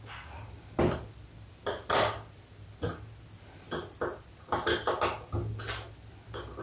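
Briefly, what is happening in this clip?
Irregular small clicks and taps of a hand screwdriver turning screws and knocking against a metal monitor bracket, as the bracket's screws are given their final tightening.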